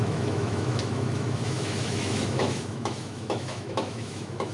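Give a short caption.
Metal wok spatula scraping and clanking rapidly against a carbon-steel wok as fried rice is stir-fried, with sizzling, over a steady low hum.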